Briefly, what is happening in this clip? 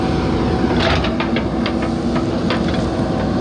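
JCB 3DX backhoe loader's diesel engine running steadily under load as the backhoe arm digs a trench, with occasional sharp knocks and clanks from the bucket working the soil and stones.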